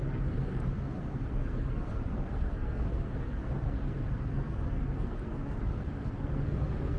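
Steady city street noise: a continuous low traffic rumble with general urban bustle.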